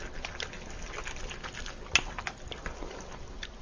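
Wooden chopsticks stirring and lifting black bean instant noodles coated in thick red spicy sauce in a paper bowl: wet, sticky squishing with irregular light clicks.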